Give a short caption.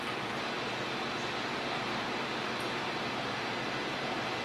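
Steady background hiss of a workshop room.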